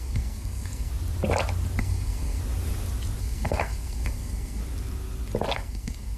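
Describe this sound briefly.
Mouth sounds of people eating spaghetti.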